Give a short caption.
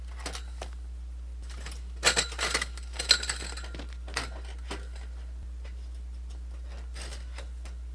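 Metal frame poles of a portable garage clinking and knocking against each other and the frame's fittings as they are handled and pushed into place, in scattered clusters over a steady low hum.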